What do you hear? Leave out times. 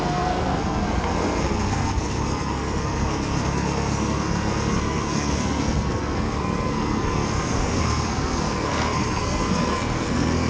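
Rental go-kart engine heard from an onboard camera on the kart, running under power as it laps, its pitch rising and falling with speed through the corners.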